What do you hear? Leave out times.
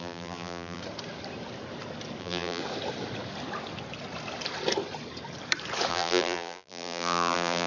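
Small waves lapping and washing at the water's edge, a steady, even water noise. It comes in several short takes.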